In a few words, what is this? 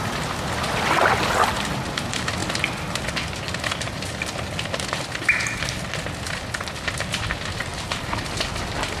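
fire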